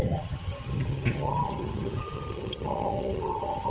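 Low thumps and rubbing from a phone being handled against its microphone during the first second and a half, with brief faint murmurs of a boy's voice.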